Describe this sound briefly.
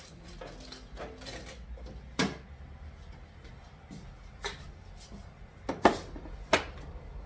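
Kitchen work at the counter: sharp knocks and clinks of utensils and dishes.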